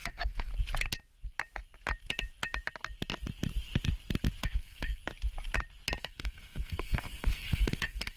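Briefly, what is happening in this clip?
Mountain bike jolting over a dirt singletrack: many irregular knocks and rattles from the bike and its handlebar-mounted camera over bumps and roots, over a low rumble of wind and rolling tyres.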